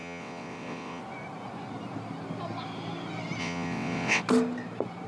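A baseball bat hitting a front-tossed ball: a sharp crack about three-quarters of the way through, followed a moment later by a louder crack that rings briefly.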